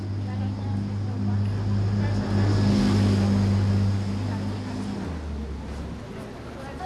Soundscapes > Urban
20251114 CarrerSantuari Cars Motorbike Steps Voices Noisy
Urban Ambience Recording in collab with Coves del Cimany High School, Barcelona, November 2026. Using a Zoom H-1 Recorder.